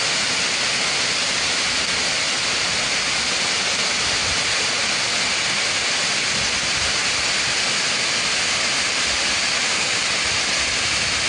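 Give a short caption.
Steady rush of a waterfall and the flowing mountain stream below it, an even hiss of water that does not change.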